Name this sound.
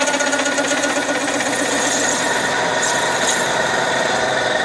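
milling machine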